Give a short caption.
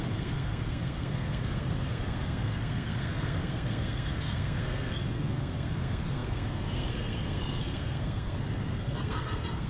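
Dense street traffic, mostly motorbikes and scooters, running steadily with a deep engine hum. Short, high horn toots sound again and again through the traffic.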